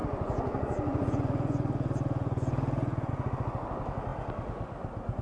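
Motorcycle engine running under way, its firing pulses dense and even; it eases off about four seconds in and picks up again near the end.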